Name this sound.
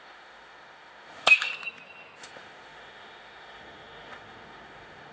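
baseball bat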